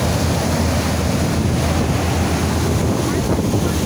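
Steady wind rumbling on the microphone on the open deck of a moving ferry, over the rush of its churning wake.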